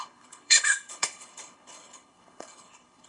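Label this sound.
baby jumper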